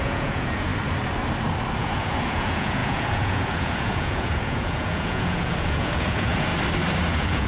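City street traffic on wet pavement: a steady hiss of tyres on the wet road over a low rumble, growing louder over the last few seconds as cars drive past close by.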